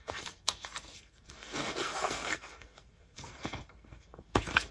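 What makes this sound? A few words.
rustling bag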